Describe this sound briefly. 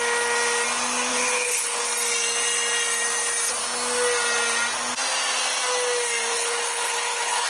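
Bosch router running at a steady high speed while its bit cuts a hinge mortise into the edge of a door, following a template.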